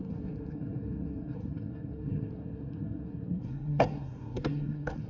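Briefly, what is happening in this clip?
Bubble-tea making behind a café counter.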